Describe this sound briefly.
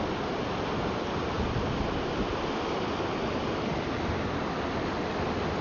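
Mountain creek water rushing steadily.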